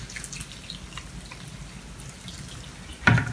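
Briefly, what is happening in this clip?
Hot water trickling and dripping from a jug into a plastic bowl of torn newspaper pieces, soaking the paper, with a few knocks.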